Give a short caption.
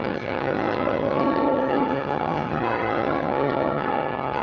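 Church bells rung full-circle by a band pulling ropes in change ringing, heard from the ringing chamber below the bells: a continuous, even stream of overlapping bell strokes in shifting order.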